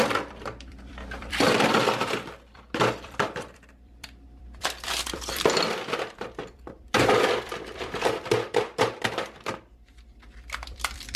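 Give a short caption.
Ice cubes being cracked loose from plastic ice cube trays and clattering into a clear plastic bin, in repeated bursts of cracking and rattling with short pauses between.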